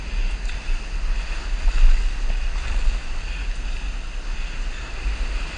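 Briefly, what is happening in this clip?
Whitewater foam rushing past a stand-up paddleboard riding a broken wave, with wind buffeting the board-mounted camera's microphone in a steady low rumble.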